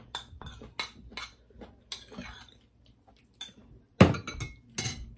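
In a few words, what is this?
spoon and bowl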